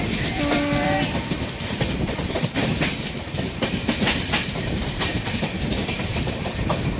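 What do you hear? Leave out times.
Passenger train running along the track, heard from an open coach door or window: a steady rumble of wheels and rushing air, with clacking over rail joints.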